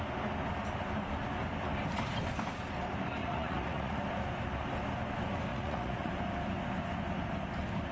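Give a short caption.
Route bus heard from inside its cabin while driving: the engine's steady drone mixed with road and tyre noise.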